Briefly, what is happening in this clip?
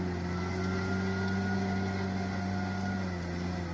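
Tractor's diesel engine running steadily while driving a rotary tiller through wet paddy mud.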